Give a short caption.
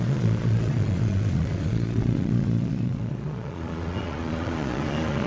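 Engines of open Willys-style tour jeeps driving past on a road, with a motorbike going by between them.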